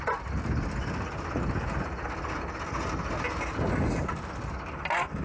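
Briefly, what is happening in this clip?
Diesel engine of a Case 580 Super L backhoe running at idle, a steady low rumble that swells briefly a few times.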